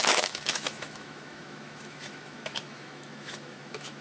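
Foil trading-card pack wrapper crinkling as the pack is opened, for about a second, then quieter handling with a few faint clicks as the cards are pulled out.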